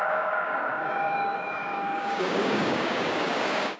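Swimming race start in an indoor pool: a steady multi-pitched start tone held for about two and a half seconds, then a loud rush of splashing water as the swimmers race down the lanes. The sound cuts off suddenly at the end.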